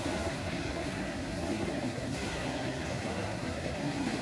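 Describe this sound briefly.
Autorack freight cars of a long freight train rolling steadily past, steel wheels running on the rails in a continuous even rumble.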